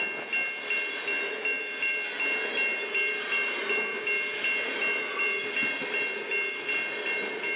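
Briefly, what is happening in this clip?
Freight cars, mostly tank cars, rolling past at track speed, with steel-wheel rolling noise and a steady high-pitched ringing.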